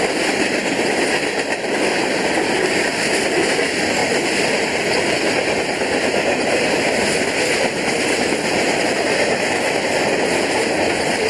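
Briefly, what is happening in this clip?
Freight train's boxcars, refrigerator cars and autoracks rolling past close by at speed: a steady rumble and rattle of steel wheels on rail, with a few faint clacks.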